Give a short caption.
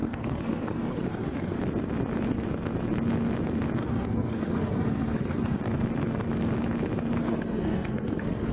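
Small propeller aircraft's motor running steadily in flight: a constant drone with a thin, steady high whine above it and rushing air, heard from a camera mounted on the aircraft.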